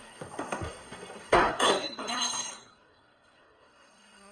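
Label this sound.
door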